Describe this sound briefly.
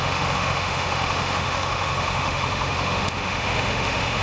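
John Deere 3020 tractor's four-cylinder engine running steadily at low speed while the tractor is driven slowly.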